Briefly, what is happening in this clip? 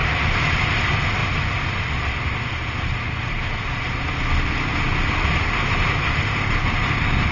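Motorcycle riding at speed: a steady low engine drone under wind rush over the mounted camera.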